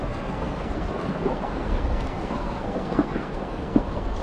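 Steady rush of moving creek water around a kayak, with some wind, and a few brief splashes in the second half.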